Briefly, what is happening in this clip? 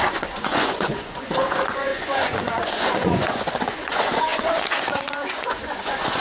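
Footsteps on crusted snow and ice, an uneven run of crunches and scuffs.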